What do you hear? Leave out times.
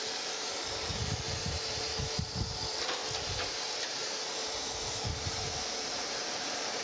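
Surface grinder running: a steady hiss from the spinning grinding wheel as the table carries the straight edge under it, the wheel lightly grinding only the high spots of the face. A faint steady hum runs underneath.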